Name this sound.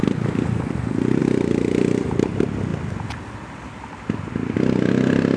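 motorcycle exhaust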